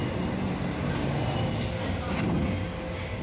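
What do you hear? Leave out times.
Taipei Metro door-closing warning.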